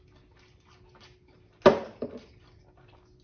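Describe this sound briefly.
Mouth sounds of a person eating fried chicken: small chewing and lip-smacking clicks.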